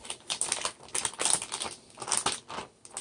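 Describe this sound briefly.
Ziploc-style plastic zipper bag crinkling and rustling as it is handled and pulled open, in quick irregular crackles.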